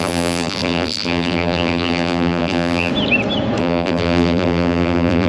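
Steady outdoor background noise over open water, with a few short, faint bird chirps in the middle and a couple of sharp clicks about half a second in.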